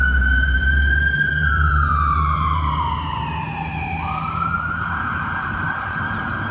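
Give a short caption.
Ford E-350 ambulance pulling away with its engine running.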